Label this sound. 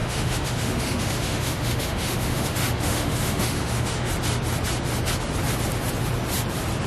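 plush scratching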